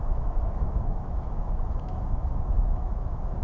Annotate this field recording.
I ofter return to the favourite listening places. Especially if it is some abandoned object, half decayed buildings, relicts from soviet era. The abandoned metallic watertower hidden amongst the trees - it is practically unseen in summertime. And it stands like some almost alien monster in winter's landscape. The sound study. Small omnis placed inside of pipe and contact mics on the body of tower.